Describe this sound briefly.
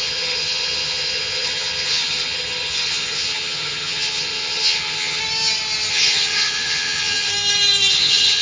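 Small handheld rotary tool with a hard cutting disc, running at high speed as a steady whine while it cuts a fine line into horn.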